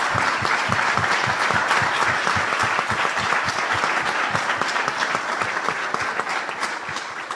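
Audience applauding: many people clapping steadily, tapering off near the end.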